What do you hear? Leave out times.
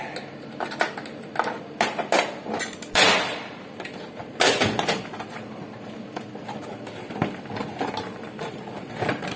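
Plastic casing parts of an HP LaserJet P1005 printer clicking and knocking as they are pried and unclipped with a screwdriver. The clicks come irregularly.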